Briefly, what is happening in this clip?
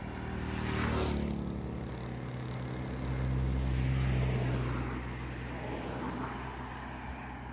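Several cars passing one after another along a road, each engine and tyre noise rising and fading away.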